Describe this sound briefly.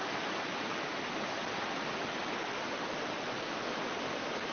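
Albion Falls, a stepped cascade waterfall, rushing steadily as water tumbles down over the rock ledges.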